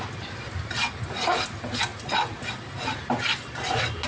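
A nylon spoon scraping and stirring in a non-stick kadai, working a stock cube into hot oil with crushed green chillies to melt it; irregular scraping strokes, about two a second.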